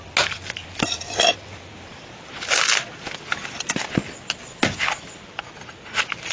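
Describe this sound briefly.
A bolo knife chopping into a dry coconut's fibrous husk in sharp, irregular strikes. In between, husk fibres are torn away by hand with a rough ripping rustle.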